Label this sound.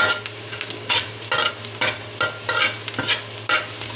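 stirring spoon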